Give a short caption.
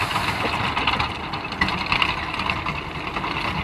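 Animal-driven drum thresher running with a steady, dense rattle as bundles of grain stalks are held against the spinning drum by hand to beat the grain out.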